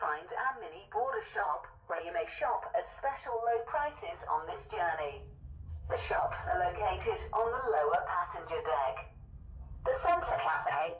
Transbaltic Ferry Rostock - Gedser
not only due to its scenic view into the plumb grey sea but also to the lustbringing opportunities onboard, a ferry ride is probably one among the most beautiful things life can offer...